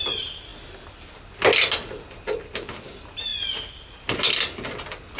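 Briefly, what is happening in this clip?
Hand tools, a wrench and a screwdriver, clicking and clanking in a few short bursts as bolts are worked loose on an old tractor's sheet-metal body. Birds chirp short falling notes in between.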